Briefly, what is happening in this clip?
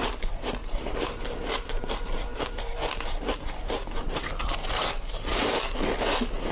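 Close-miked crunching of dense reshaped ice being bitten and chewed: quick runs of crisp cracks and crackles.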